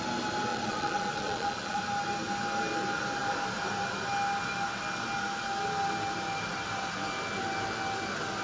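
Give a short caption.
A steady mechanical whine: one constant high tone with fainter higher tones over a low hum, holding level throughout.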